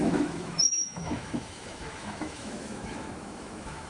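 Steam train of Caledonian Railway tank engine No. 55189 and a goods brake van rolling slowly past, its wheels rumbling and clicking on the rails. A brief high-pitched wheel squeal comes about half a second in.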